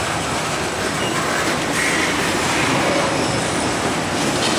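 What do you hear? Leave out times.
Covered hopper cars of a freight train rolling across a steel girder bridge: a steady rumble of wheels on rail.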